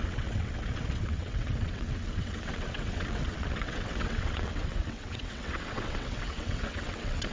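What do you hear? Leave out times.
Wind buffeting the microphone of a bike-mounted or helmet camera while riding a mountain bike on a dirt trail, with tyres crunching over dirt and rock and the bike rattling in quick clicks.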